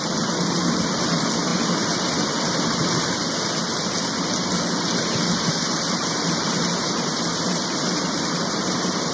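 Steady rain falling, an even, unbroken hiss with no single drops or thunder standing out.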